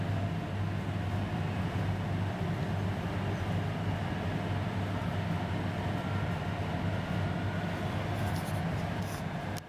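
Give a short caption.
Interior sound of a VR Class Sm2 electric commuter train running and picking up speed: a steady low rumble with a whine that slowly rises in pitch as the train gains speed.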